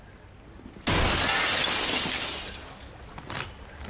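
Glass shattering: a sudden loud crash about a second in that fades away over about two seconds, followed by a few small sharp tinkles.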